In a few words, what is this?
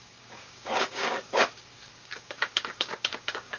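stir stick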